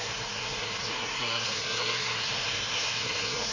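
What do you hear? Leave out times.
Mil Mi-24V helicopter's two turboshaft engines and rotor running steadily on the ground before lift-off: a constant whine over a loud, even rushing noise.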